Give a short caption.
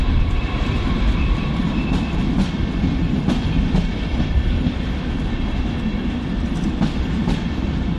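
Deutsche Bahn Intercity coaches rolling slowly past, wheels clattering over rail joints and points with irregular sharp clicks.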